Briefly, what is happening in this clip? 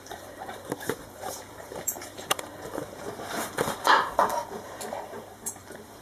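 Knife cutting an apple on a wooden chopping board: small crisp cuts and clicks.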